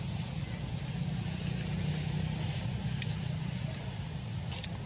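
Steady low rumble of a distant engine running, with a faint high hiss over it. Two short sharp clicks come about two and a half and four and a half seconds in.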